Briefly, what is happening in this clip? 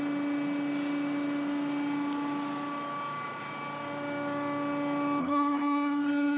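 Rotary draw tube bending machine running while it bends 4" x 4" steel tube, giving a steady pitched hum.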